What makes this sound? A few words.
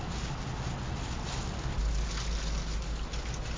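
background noise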